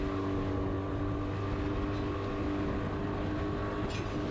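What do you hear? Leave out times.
Small outboard motor on an inflatable boat running steadily under way at a constant pitch.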